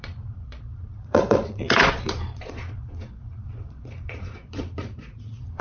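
Kitchen utensils and dishes clinking and knocking: a pair of sharp knocks about one and a half seconds in, a short clatter just after, and one more sharp knock near the end, over a steady low hum.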